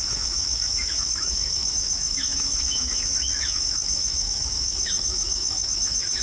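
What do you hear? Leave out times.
Steady high-pitched insect chorus, a continuous fast-pulsing trill.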